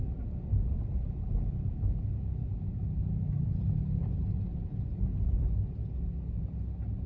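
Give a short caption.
Cabin running sound of a Toyota HiAce minibus (GDH223B, 2.8 L diesel) on the move: a steady engine and road rumble that swells and eases with the driving.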